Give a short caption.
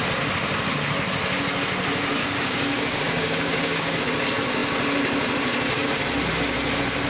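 Small stationary petrol engine running steadily, driving a dried-coffee huller through a V-belt, with the dense rattle of beans being hulled inside the machine.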